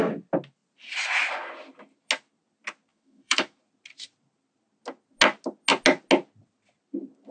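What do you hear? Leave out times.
Small magnetic balls clicking as they snap together and are pulled apart, in quick clusters of sharp clicks.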